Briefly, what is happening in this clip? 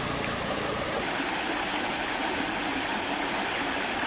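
A shallow rocky stream flowing steadily, a continuous rushing of water, with a few sharp clicks.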